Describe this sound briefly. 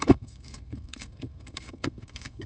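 Plastic-sleeved photocards being slid out of a binder's clear pocket pages and set down on a table.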